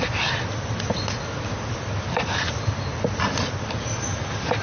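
A chef's knife cutting through lumps of raw fat and knocking on a wooden cutting board: several irregular knocks, the loudest about halfway through.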